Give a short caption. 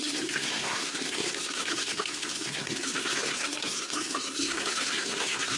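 Tap water running in a steady stream onto sliced chillies in a plastic colander, splashing into a stainless-steel sink as the chillies are rinsed.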